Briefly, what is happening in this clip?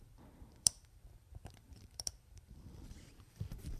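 Close-miked handling of small steel watchmaking tools on a watch movement as end stones are set under their KIF shock springs. It is faint, with several light clicks.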